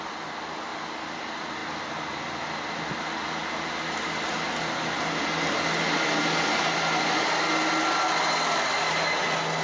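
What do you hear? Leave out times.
A diesel multiple unit passenger train approaching and running through the station without stopping.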